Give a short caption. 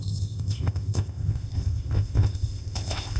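Irrigation water running and trickling along a mud furrow, over a steady, evenly pulsing low drone, with a few faint clicks.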